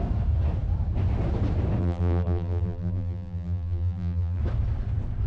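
Big Thunder Mountain Railroad mine-train coaster cars running along the track: a steady low rumble with short bursts of rattling clatter, and wind buffeting the microphone.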